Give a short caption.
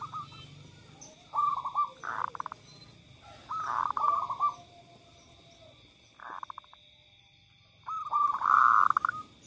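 Zebra doves (perkutut) calling.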